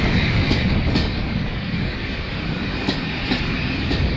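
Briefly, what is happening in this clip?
Class 37 diesel locomotive running as it hauls a train slowly past.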